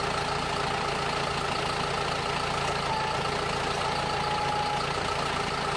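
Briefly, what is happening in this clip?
John Deere tractor's diesel engine idling steadily, with no change in speed.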